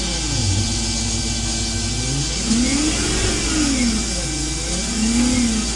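Siemens electric drive motor of an EV-converted BMW 840Ci revved with no load, its whine rising and falling in pitch about four times as the throttle is pressed and let off.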